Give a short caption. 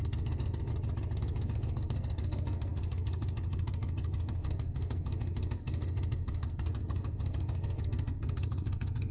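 Yamaha Road Star Warrior 1700's air-cooled V-twin running at a steady idle just after starting, heard close up through a Pacific Coast Star 2-into-1 Roadster exhaust with a Vortex race baffle.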